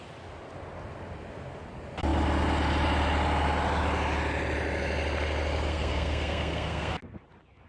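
Heavy truck's engine running loud and close, a steady low drone that starts abruptly about two seconds in and cuts off suddenly near the end. Before it, quieter street traffic noise.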